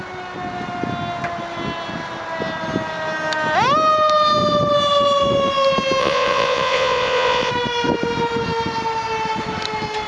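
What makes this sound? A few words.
siren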